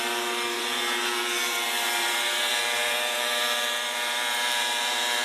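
Benchtop thickness planer running steadily, a motor whine over a hiss, as a wooden board feeds through its cutterhead.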